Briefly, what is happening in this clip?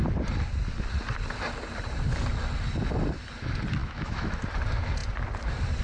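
Wind buffeting the GoPro's microphone while a mountain bike rolls over rough dirt and rock, with tyre noise and many small clicks and rattles.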